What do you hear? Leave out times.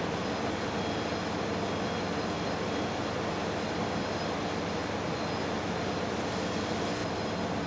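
Large container ship's engines and machinery running as it passes: a steady mechanical drone with hiss and a few faint high whines.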